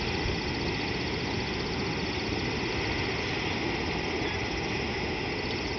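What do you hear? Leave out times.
Steady outdoor ambience.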